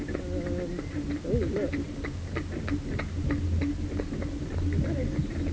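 A pony's shod hooves clip-clopping on a tarmac road in a steady rhythm, about three beats a second, over the low rumble of the carriage wheels.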